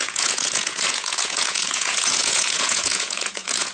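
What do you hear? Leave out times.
Thin clear plastic Lego parts bag crinkling and crackling as hands pull it open, with many quick irregular crackles.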